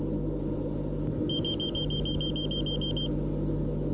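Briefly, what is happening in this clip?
A bedside alarm beeping in four bursts of rapid high beeps, the last two louder than the first two, over a steady low hum of room tone.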